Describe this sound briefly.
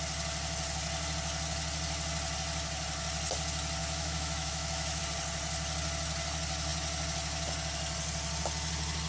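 A rock-crawling Jeep Cherokee XJ's engine runs steadily at low revs as it creeps over a boulder.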